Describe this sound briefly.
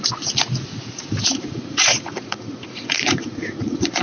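Trading cards from a 2018 Topps Allen & Ginter pack being handled: short, irregular scrapes and flicks as the cards slide over one another.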